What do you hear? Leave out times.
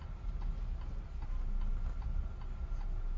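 City bus engine idling with a steady low rumble while the bus waits at a red light.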